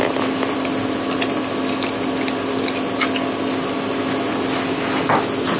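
A dog chewing on a plastic toy: faint scattered clicks and crunches, with one sharper click about four and a half seconds in.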